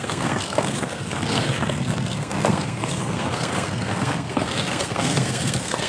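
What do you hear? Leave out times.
Wind buffeting the microphone, a steady rough noise, over footsteps on frozen, icy snow.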